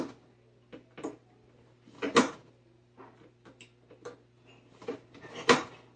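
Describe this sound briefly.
Utility knife scoring and cutting the vinyl nailing tabs off a plastic replacement window frame: a series of short scraping cuts.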